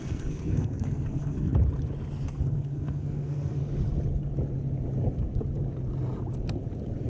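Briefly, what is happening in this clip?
Bass boat outboard engine running steadily at low speed.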